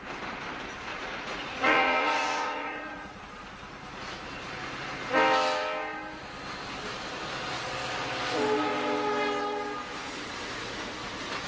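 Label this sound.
train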